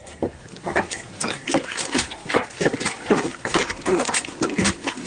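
Clear plastic bag crinkling and crackling in irregular bursts as hands grip and shift the bagged RC car body.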